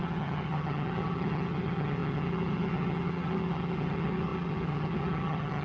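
McCormick G135 Max tractor's diesel engine running steadily, heard from inside the cab: an even drone with a steady, fainter whine above it.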